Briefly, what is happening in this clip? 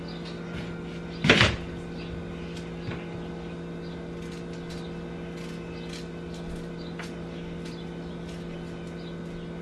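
Kitchen knife slicing rounds off a peeled yam onto a plastic cutting board.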